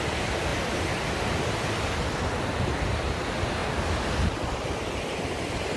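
Steady rushing of a whitewater mountain stream mixed with heavy rain, and wind buffeting the microphone in uneven low rumbles.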